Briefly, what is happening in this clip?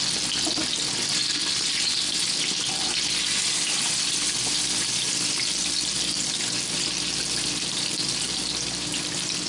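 Tofu slices deep-frying in hot peanut and vegetable oil in a cast-iron skillet: a steady sizzle with fine crackling from the bubbling oil.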